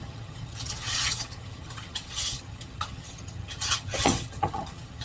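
Thin clear plastic wrapping being pulled off a large figure, rustling faintly in a few short bursts, with a light click or two.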